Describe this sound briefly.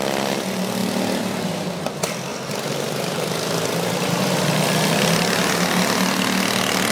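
Several riding lawn mower engines running hard as the mowers race around an ice track, their pitch rising and falling as they pass by.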